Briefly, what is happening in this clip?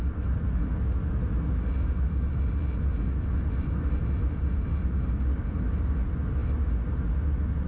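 Cab of an electric locomotive hauling a train at speed: a steady low rumble of the running train, with a faint steady whine.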